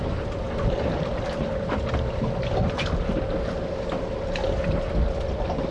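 Wind buffeting the microphone and water moving against a boat's hull, under a steady hum, with scattered small clicks and knocks.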